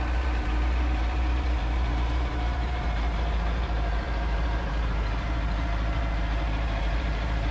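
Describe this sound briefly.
MTZ tractor's diesel engine running steadily, heard from inside the cab, with a deep rumble and a note that shifts slightly a few times.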